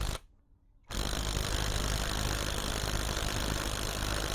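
Cordless impact wrench running down the clutch centre nut on a Bajaj Discover 150 engine: a short burst, a pause of under a second, then a long steady run from about a second in.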